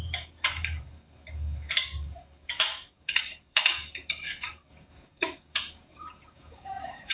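Irregular metal clicks and clinks of hand tools and parts being handled at a motorcycle's rear wheel hub and brake, with a low rumble near the start.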